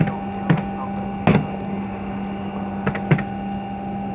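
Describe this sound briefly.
Keys pressed on a computer keyboard: irregular clicks, some single and some in quick runs, with pauses between, over a steady electrical hum from the running computer.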